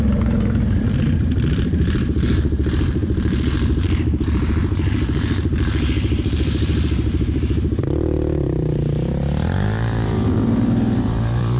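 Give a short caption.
Kawasaki KFX 700 sport quad's V-twin engine heard from on board, running hard and revving up and down as it climbs and drops over a dirt track.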